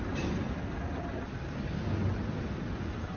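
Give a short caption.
Tractor assembly-plant floor noise.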